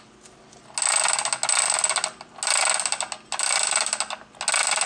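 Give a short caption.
Polaris Trail Boss transmission gears turned by hand in the open case, the teeth rattling and clicking in bursts.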